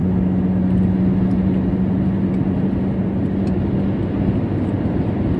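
Steady low road and engine noise inside the cabin of a moving Lexus LS430, with a steady hum that fades out about two thirds of the way through.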